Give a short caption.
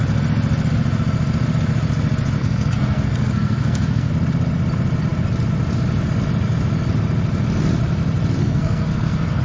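Small engines of modified lawn tractors running steadily at close range.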